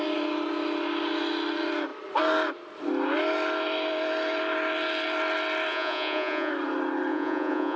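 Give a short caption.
Nickel Plate Road 2-8-4 Berkshire No. 765's chime steam whistle blowing long, long, short, long: the grade-crossing signal. The last blast sags in pitch before it cuts off. Before the first blast the train's running noise is heard.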